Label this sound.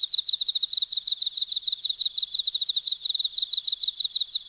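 insect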